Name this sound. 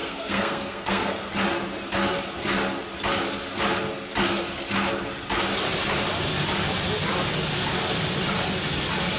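steam locomotive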